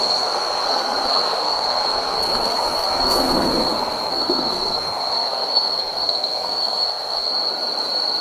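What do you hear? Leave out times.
A chorus of night insects (crickets, cicadas or katydids) keeps up one steady, unbroken high-pitched trill.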